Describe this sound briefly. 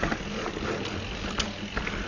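Electric mountain bike riding down an off-road trail: steady tyre rumble and wind noise on a GoPro's microphone, with frequent sharp clicks and rattles from the bike over bumps.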